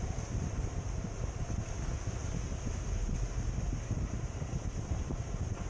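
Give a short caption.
Low rumble of a motorbike and wind moving through a tunnel, with a steady high hiss.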